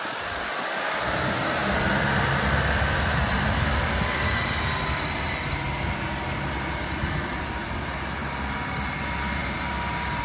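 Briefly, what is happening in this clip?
Branson 5520 compact tractor's diesel engine running steadily as the tractor drives about.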